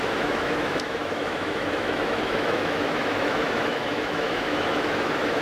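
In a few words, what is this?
background noise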